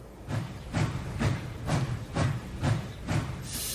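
Steam locomotive chuffing, seven evenly spaced puffs at about two a second, then a steady hiss of steam as the engine comes to a stand.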